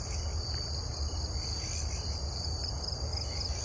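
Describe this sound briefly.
Chorus of crickets and other insects: a steady high-pitched trill.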